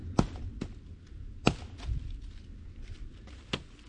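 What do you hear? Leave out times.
A blade chopping into wood: about seven sharp strikes at uneven intervals, the first the loudest.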